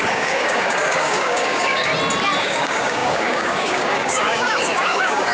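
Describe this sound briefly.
Football crowd in the stands: many voices talking and shouting over one another at a steady level, with no single voice standing out.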